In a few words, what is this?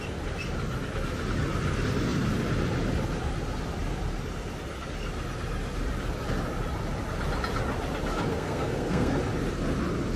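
freight train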